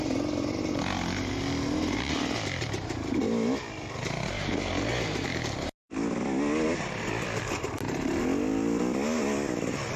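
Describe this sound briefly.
Dirt bike engines revving up and down over and over.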